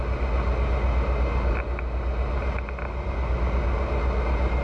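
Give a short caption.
Pipistrel Virus light aircraft's four-cylinder Rotax 912 engine and propeller droning steadily, with a strong low hum and a hiss of airflow.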